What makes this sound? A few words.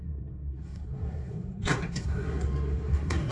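door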